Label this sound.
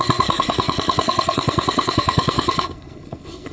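airsoft gun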